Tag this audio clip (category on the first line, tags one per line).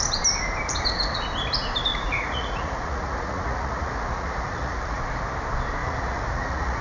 Soundscapes > Nature
nature
meadow
raspberry-pi
alice-holt-forest
natural-soundscape
phenological-recording
soundscape
field-recording